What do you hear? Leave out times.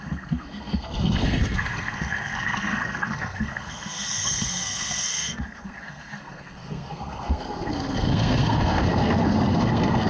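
Scuba diver breathing underwater through an open-circuit regulator: a short hissing inhale.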